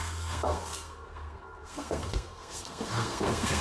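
Cardboard box and plastic-wrapped chair parts being handled. There is a sharp knock just after half a second, a couple more around two seconds, then a busy run of knocks and rustling near the end.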